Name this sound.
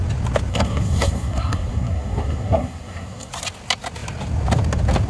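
hose clamp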